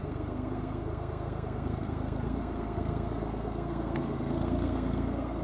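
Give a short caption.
Diesel farm tractor engine working hard as it hauls a heavily loaded sugarcane trailer through mud, getting steadily louder as it approaches.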